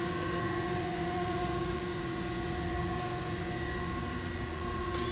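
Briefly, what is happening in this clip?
Hydraulic power unit of a Strippit Super 750 SG hydraulic fabricator running at idle: an electric motor and hydraulic pump giving a steady, even hum, with a few faint ticks over it.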